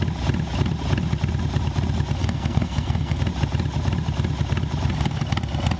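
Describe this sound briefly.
Harley-Davidson Low Rider ST's Milwaukee-Eight 117 V-twin, in Stage 2 tune with a Cyclerama 483 cam, idling steadily through an SP Concept big bore exhaust after a cold start.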